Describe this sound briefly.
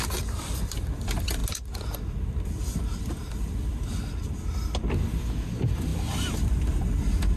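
Car driving slowly over a rough, wet gravel road, heard from inside the cabin.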